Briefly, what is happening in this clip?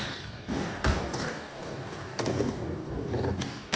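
Skateboard wheels rolling on a hard skatepark floor, broken several times by sharp clacks and thuds of the board popping and landing.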